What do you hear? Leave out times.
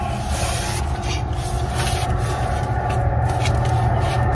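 Shovel blade working into mulched soil, scraping and rustling against buried double-layered landscape fabric that it is not yet tearing through. A steady low hum runs underneath.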